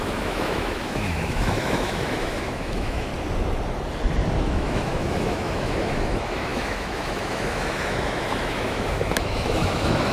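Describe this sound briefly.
Low surf washing ashore, small waves breaking and fizzing over the sand.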